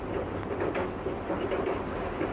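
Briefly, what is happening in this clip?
Fingernails scratching and rubbing through a cat's fur: soft, irregular scratching and ticking sounds.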